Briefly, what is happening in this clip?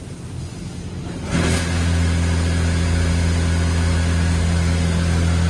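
Washworld Razor touchless car wash.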